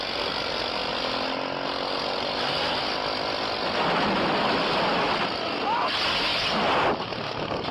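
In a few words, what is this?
crowd shouting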